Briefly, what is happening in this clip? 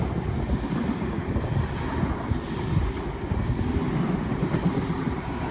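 Grand Central High Speed Train (InterCity 125) passing through a station at speed: a steady, loud rush of wheel and rail noise as the leading Class 43 power car and the coaches go by.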